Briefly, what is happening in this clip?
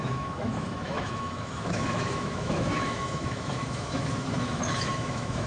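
Vintage Manx Electric Railway electric tramcar running slowly past on street track.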